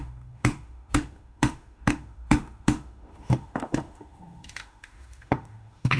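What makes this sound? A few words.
fan motor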